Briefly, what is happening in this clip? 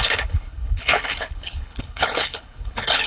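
Metal shovel digging into dry, stony soil.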